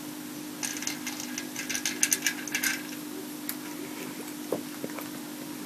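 A cat eating dry kibble from a plastic bowl: a quick run of faint clicking crunches for about two seconds, then a few stray ticks. Under it runs the steady low hum of a Catit drinking fountain's pump.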